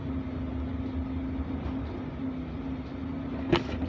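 Cab noise of a Volvo truck tractor on the move: the diesel engine's steady low rumble with a faint steady hum over it. A single sharp click sounds near the end.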